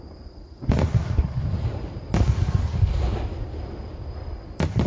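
Aerial firework shells bursting: a sharp boom about a second in, another about a second and a half later, and two in quick succession near the end, each followed by a rolling echo.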